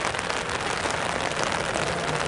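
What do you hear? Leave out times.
Steady rain hiss with fine pattering of drops, unchanging throughout.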